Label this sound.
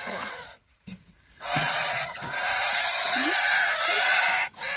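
parrot chicks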